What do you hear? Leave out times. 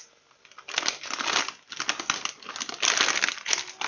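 Plastic bag of dried lentils crinkling as it is picked up and handled, in three bouts of rustling, the last the longest.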